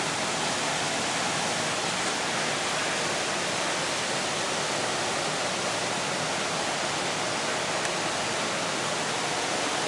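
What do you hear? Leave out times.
Steady rushing noise with no distinct events.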